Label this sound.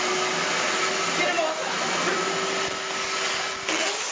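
shop vac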